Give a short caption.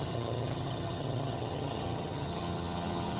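Diesel pickup engine of a pro stock diesel 4x4 pulling truck running at full throttle as it drags a weight-transfer sled.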